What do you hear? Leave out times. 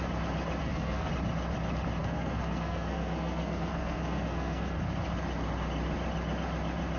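1959 Ford Fairlane 500 Galaxie Skyliner's 332 cubic-inch V8 idling steadily.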